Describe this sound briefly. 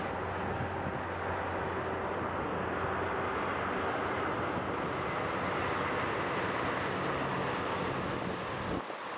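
Interstate traffic on a mountain grade: a tractor-trailer and cars passing below, giving a steady rush of tyres and engines with a faint engine drone in it.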